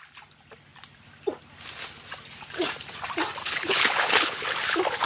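Puppies whimpering in short cries that fall in pitch, several in a row, over splashing and trickling water that grows louder from about two seconds in.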